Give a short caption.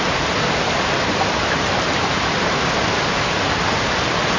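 Steady, even rain-like hiss.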